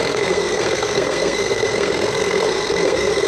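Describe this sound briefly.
Small electric motor and gears of a toy RC car running flat out with its wheels spinning in place, a steady whirring whine with a rattle.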